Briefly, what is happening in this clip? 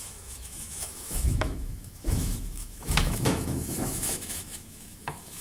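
Handling noise from a handheld phone, rubbing and light clicks.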